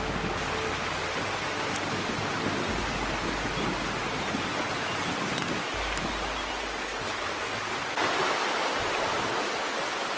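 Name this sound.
river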